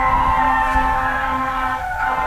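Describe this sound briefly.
Ambulance siren wailing in a slow rise and fall of pitch as it approaches.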